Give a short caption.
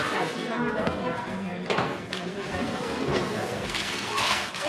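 Several people talking at once in a room, with wrapping paper rustling and tearing off a large cardboard box.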